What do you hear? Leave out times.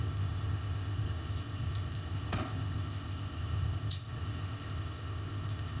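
Pancit canton noodles being tossed with metal tongs in a frying pan, with soft squishing, faint sizzling and three sharp clacks of the tongs against the pan. A steady low hum runs underneath.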